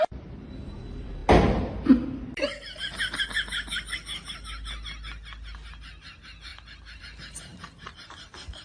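A person laughing in a long, rapid run of high-pitched 'ha' pulses that slowly fades away, after a sudden loud noise about one and a half seconds in.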